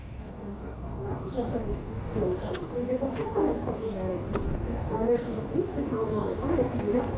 Nant, France - Nant bells
The Nant bells at 12. It's a beautiful medieval village.
1 May